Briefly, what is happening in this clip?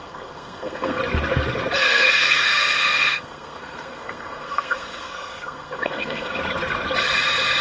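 A scuba diver breathing through an open-circuit regulator underwater.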